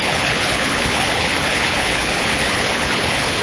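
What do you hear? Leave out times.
Steady rain falling on wet brick paving, puddles and water, an even, unbroken hiss.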